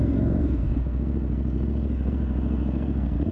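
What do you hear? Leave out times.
Motorcycle engine heard from the rider's seat.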